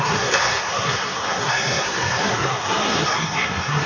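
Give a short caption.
Motor scooter engines running at low speed and rising and falling as the scooters are ridden slowly, mixed with people talking in the background.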